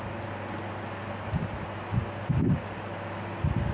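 Steady hiss of a room fan, with a few soft low bumps as a small plastic bottle's tip is dabbed against the paper page.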